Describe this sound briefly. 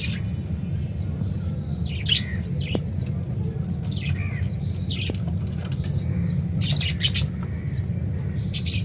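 A caged rose-ringed parakeet calling.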